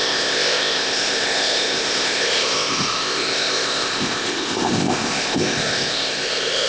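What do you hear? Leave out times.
Electric hair clipper running with a steady hum, cutting hair over a comb at the back of the neck.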